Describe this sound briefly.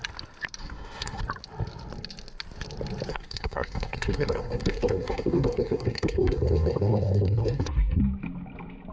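Water gurgling and sloshing around the camera while snorkelling, with many small clicks.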